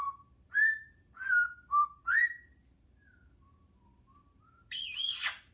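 Timneh African grey parrot whistling a quick run of five short notes that jump up and down in pitch, then a few faint soft notes, then a harsher warbling call about five seconds in.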